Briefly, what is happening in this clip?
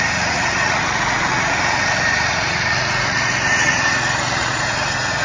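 1969 Ford 140 garden tractor's engine running steadily under load with its mower deck engaged, the blades mulching dry leaves.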